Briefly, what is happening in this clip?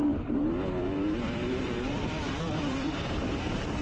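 Yamaha YZ250 two-stroke motocross bike engine being ridden, revving up and dropping back again and again as the throttle is worked, with a strong climb a few times.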